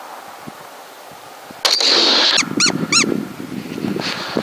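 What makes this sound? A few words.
yelps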